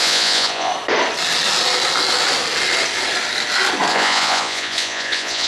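Hand-tool work on a model jet part: uneven dry scraping noise, with a sharp knock right at the start and another about a second in.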